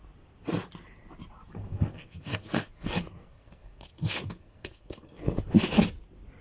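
Dachshund playing rough with a person's hand, making a string of short, irregular huffs and grunts, the loudest about five and a half seconds in.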